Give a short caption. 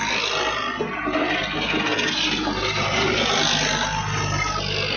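Tractor engine running steadily while driving on a dirt track.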